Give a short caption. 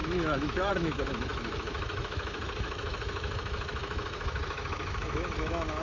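Farm tractor's diesel engine running steadily under load as it pulls a bund-making plough through loose, freshly ploughed soil.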